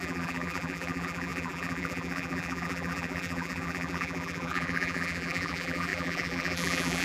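Diesel locomotive engines idling, a steady rumble that grows fuller and a little louder about four and a half and six and a half seconds in.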